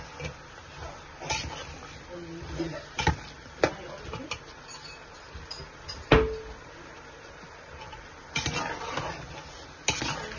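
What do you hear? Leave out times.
Metal spoon stirring chopped onions and whole spices in a large aluminium pot, knocking and scraping against the pot at irregular intervals, over a low sizzle of the onions frying in oil.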